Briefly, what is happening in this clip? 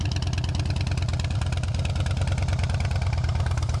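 2009 Harley-Davidson Rocker C's 96-cubic-inch V-twin idling steadily through Vance & Hines exhausts.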